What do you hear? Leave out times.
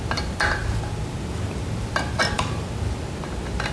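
Scattered light metallic clicks and clinks, about a dozen.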